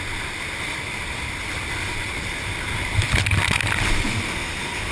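Whitewater rapids rushing around an inflatable raft, a steady hiss, with a few sharp splashes about three and a half seconds in as a wave breaks over the raft's bow.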